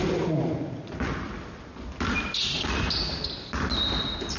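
A basketball bounced repeatedly on a hardwood gym floor as a player dribbles on a drive, the bounces coming at an uneven pace. In the second half, short high squeaks, typical of sneakers on the court, come in between the bounces.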